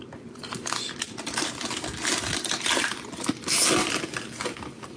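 A foil Panini Prizm baseball-card pack being torn open by hand, the wrapper crinkling in a run of crackles, loudest in a sharp tear about four seconds in.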